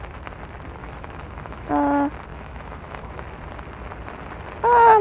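Light rain pattering steadily as an even hiss. A short hummed voice sound comes about two seconds in, and a spoken word near the end.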